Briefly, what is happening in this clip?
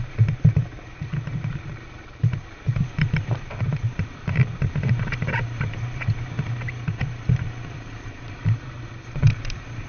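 Dirt bike engine running steadily, with frequent sharp knocks as the bike and helmet camera jolt over bumps in the trail.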